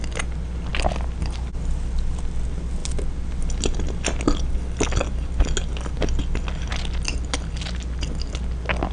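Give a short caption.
Close-miked chewing of soft chocolate fondant cake, with many short wet mouth clicks and smacks scattered throughout.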